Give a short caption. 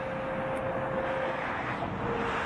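Road traffic on an interstate highway: a vehicle passing by.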